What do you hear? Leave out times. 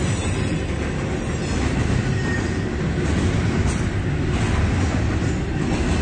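Norfolk Southern double-stack intermodal train's well cars rolling past close by: a loud, steady rumble of steel wheels on rail.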